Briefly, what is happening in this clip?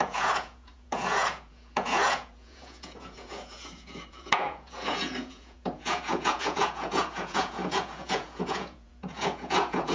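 Stanley block plane taking the edges off wooden boards.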